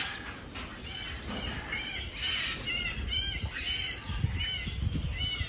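A bird chirping over and over, short rising-and-falling calls about twice a second, with some low rumbling noise underneath.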